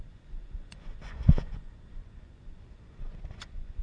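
Handling noise from a Shimano Scorpion BFS baitcasting reel and rod: a click about a second in, a short cluster of clicks with a thump about one and a half seconds in, and a sharp click near the end as the hand goes to the crank handle, over a low, irregular rumble.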